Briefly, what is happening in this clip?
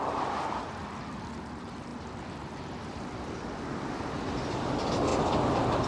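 Water poured slowly from a small metal bucket, splashing onto pervious concrete and soaking straight into the porous slab, as in a rough ASTM C1701 infiltration test. Passing road traffic swells and fades behind it.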